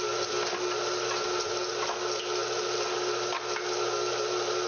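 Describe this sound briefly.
Automatic electric can opener running around the rim of a tomato can with a steady motor hum.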